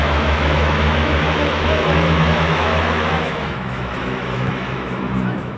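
Loud engine drone of something passing: a steady low hum with a hiss over it, the hiss fading about three and a half seconds in while the hum carries on.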